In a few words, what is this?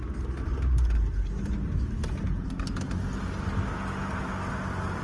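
pickup engine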